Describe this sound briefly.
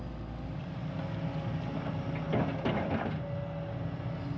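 Volvo excavator's diesel engine running under varying load, its steady hum and hydraulic whine rising and easing as it works.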